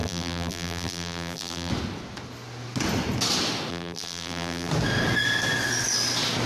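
Kick scooter wheels rolling over the concrete and wooden ramps of an indoor skatepark, with several sharp thumps and clacks of the scooter landing and hitting obstacles, echoing in the large hall. A steady low hum runs underneath, and a brief high squeak comes about five and a half seconds in.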